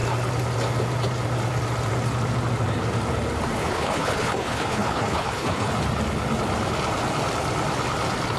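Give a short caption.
Pickup truck engine running steadily as it pulls a boat on its trailer up the launch ramp out of the water.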